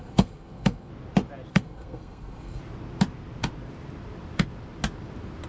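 Flatbread dough being slapped and patted by hand as it is flattened into a round: eight sharp slaps in three runs, about two a second.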